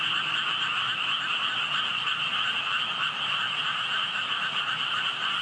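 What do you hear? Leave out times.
A chorus of many frogs calling at once from a pond: a dense, unbroken, fairly loud wall of calls with a high, steady pitch.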